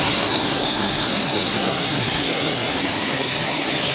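Fast-flowing river running over rapids: a steady, even rush of water.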